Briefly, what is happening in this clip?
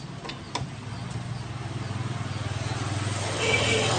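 Sparse metallic clinks and clicks from tools and engine parts as the cam chain tensioner rollers of an opened Honda Revo FI engine are handled.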